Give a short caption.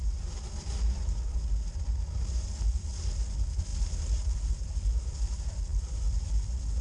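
Steady, buffeting low rumble on a bike-mounted action camera while a road bike climbs a snow-covered forest road: wind on the microphone and the tyres rolling over the rough surface.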